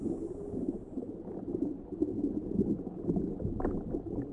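Scuba diver's exhaled bubbles gurgling underwater, an irregular low rumble.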